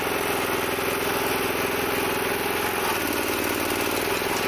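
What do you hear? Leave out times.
Homemade mini excavator's 11-horsepower Honda-type single-cylinder petrol engine running steadily while it digs.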